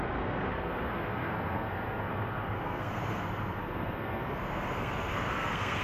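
Water rushing and sloshing around the bowl of a ProSlide BulletBOWL water slide as a rider circles it, heard close up as a loud, steady rush.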